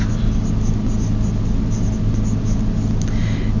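Pen writing on notebook paper: faint scratching strokes over a steady low hum.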